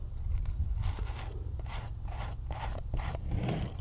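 Red plastic putty knife scraping wood filler smooth into screw holes on a wooden door frame: a run of short, faint scraping strokes, several a second, over a low rumble.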